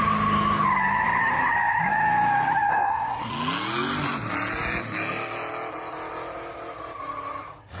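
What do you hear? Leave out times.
Car engines revving hard during burnouts while the rear tyres squeal and spin on the pavement, several burnouts cut one after another.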